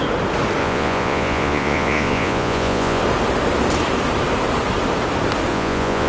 100台灣台北市中正區汀州路三段230巷18弄2號 - 風吹落葉
寶藏巖下停車場草地
風吹落葉
post by YiChin